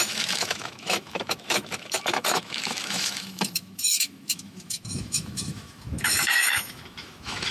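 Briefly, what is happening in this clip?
A clear plastic bag rustles and crinkles in several bouts as a fabric bundle is pulled out of a plastic folding storage crate. Sharp clicks and knocks of hard plastic come in between.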